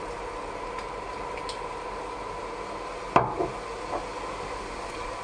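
Noodles and vegetables frying in oil in a pot with a steady hiss as soy sauce is poured over them, under a steady electrical hum from the electric hob plate. A single sharp knock about three seconds in, as the soy sauce bottle is set down.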